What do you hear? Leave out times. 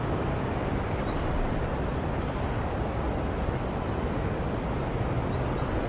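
Steady low outdoor rumble, a field-recording background with no distinct events.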